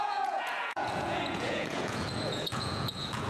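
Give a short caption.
Basketball game sounds in a gymnasium: a ball bouncing on the hardwood floor amid steady voices of players and onlookers.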